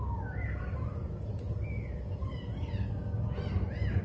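Several short animal calls in a row, each rising and falling in pitch, over a steady low rumble.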